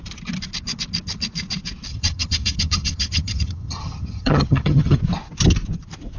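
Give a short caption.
Knocks, clicks and rubbing of hand tools and parts while a boat's fuel control center is unbolted and pulled out.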